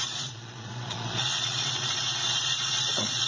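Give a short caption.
Capstan lathe running and cutting a brass part with a turret-held drill: a steady motor hum under a high-pitched cutting hiss.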